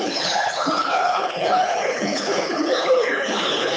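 Steady background hiss, even and unchanging, with faint indistinct wavering sounds in it.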